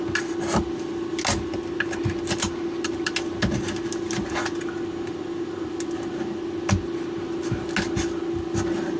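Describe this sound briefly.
Hand pick clicking and scratching against the silicone sealant and casing of an e-bike battery pack, in irregular sharp taps with a few louder clicks, over a steady low hum.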